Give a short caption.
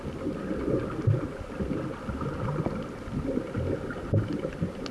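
Muffled underwater sound picked up by a camera held below the surface: water gurgling and moving around the camera, with a faint steady hum and many irregular soft knocks.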